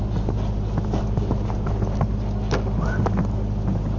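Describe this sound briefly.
Show-jumping horse cantering and jumping on a sand arena: soft hoofbeats and scattered knocks over a steady low hum, with distant voices.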